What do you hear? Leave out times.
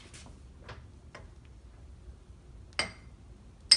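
Scattered metallic clinks and knocks of a large steel twist drill bit and tools being handled on a steel plate in a drill press vise, a few with a short ringing tone.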